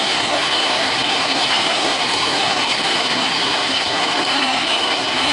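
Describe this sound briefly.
Logan metal lathe running steadily under power feed, its spindle turning an end mill in the collet as it mills a tool-post nut block: a continuous machine hum with gear and belt noise and the cutter working the metal.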